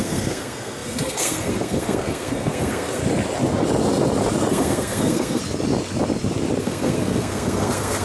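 Vintage open-top tram running along street track, heard from its top deck: a steady rumble of wheels on rails with a low hum, and wind buffeting the microphone. A single sharp click comes about a second in.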